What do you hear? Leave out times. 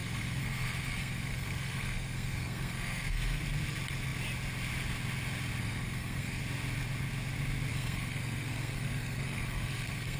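Motorboat engine running steadily at speed while towing, with the rush of water from the churning wake and wind on the microphone.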